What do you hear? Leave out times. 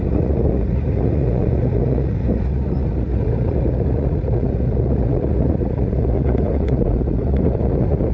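Motorcycle engine running at a steady, light cruise of about 35 km/h, with road noise. The pitch and level stay even, with no revving.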